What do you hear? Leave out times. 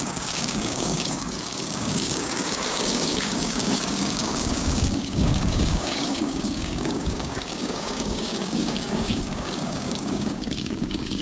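Garden hose spraying a stream of water onto a canvas sheet on grass.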